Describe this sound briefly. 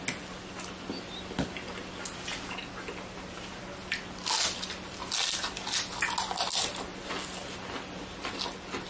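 Close-up eating sounds: bites and chewing of a crunchy food, most likely flaky spanakopita pastry.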